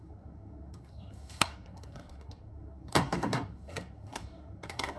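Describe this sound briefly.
Plastic VCR remote control being handled: scattered light clicks.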